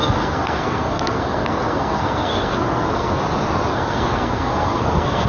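Outdoor ambience: a steady rushing hiss with a few short bird calls and some faint clicks.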